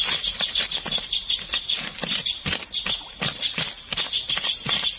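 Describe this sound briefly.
Steady high-pitched chorus of insects.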